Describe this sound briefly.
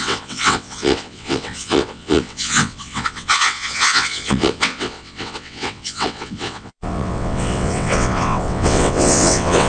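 Ice being bitten and chewed close to the microphone: a rapid, irregular run of sharp crunches and cracks as the frozen pieces break between the teeth.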